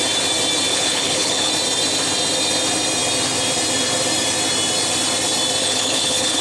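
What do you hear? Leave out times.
Electrolux EWF9042R7WB front-loading washing machine running at a steady speed: a steady motor whine of several tones over a rushing hum.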